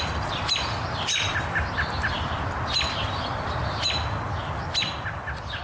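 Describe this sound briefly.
Birds chirping.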